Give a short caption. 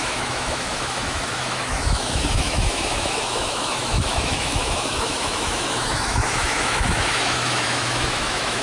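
Creek water running and splashing over rocks and small cascades, a steady rushing noise, with occasional short low bumps on the microphone.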